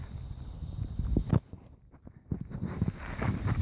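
Footsteps on gravel as the camera is carried closer, with a single sharp knock about one and a half seconds in.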